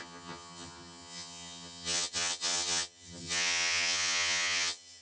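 Aerosol can of Fluid Film rust-inhibitor spray hissing in bursts: three short squirts, then one longer spray of about a second and a half.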